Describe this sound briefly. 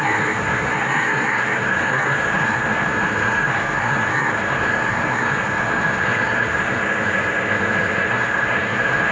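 Diesel engine of a mobile rice huller running steadily along with the hulling machinery.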